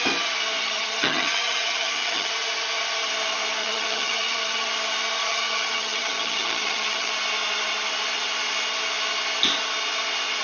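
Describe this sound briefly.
Cordless drill driving the winch of a pedestal tire crane, running steadily as it hoists a truck tire.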